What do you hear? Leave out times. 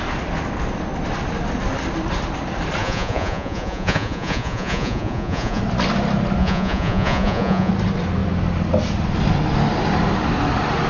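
Loaded metal shopping cart being pushed, its wheels and wire basket rattling steadily, with scattered clanks.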